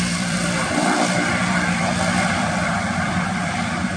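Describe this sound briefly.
Highway traffic: a state-transport bus's engine humming steadily as it drives past close by, with the rush of tyres and other passing vehicles.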